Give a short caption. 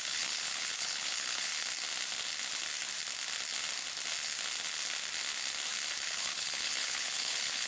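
Ruhmkorff induction coil discharging a continuous stream of high-voltage sparks across its spark gap, the sparks creeping over the surface of a glass plate between the brass electrodes.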